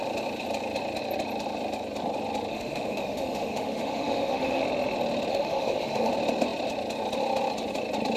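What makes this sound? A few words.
dirt bike engine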